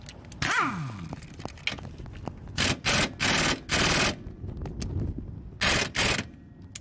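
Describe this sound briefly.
High-torque impact wrench hammering on a seized rear lower control arm bolt in short bursts, about a dozen in clusters.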